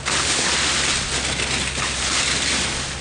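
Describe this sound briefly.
Leaf rakes scraping and sweeping through dry leaves and dirt on a forest floor.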